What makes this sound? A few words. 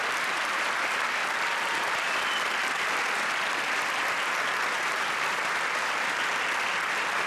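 applause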